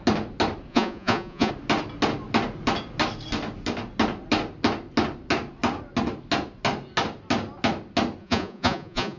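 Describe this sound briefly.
Hand hammer beating the bent edge of a Toyota Innova's sheet-metal bonnet straight during dent repair.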